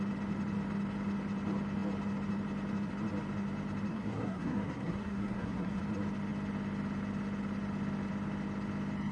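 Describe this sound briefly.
Ferrari 499P's 3.0-litre twin-turbo V6 running at one steady, unchanging pitch, heard from inside the cockpit, with no revving or gear changes.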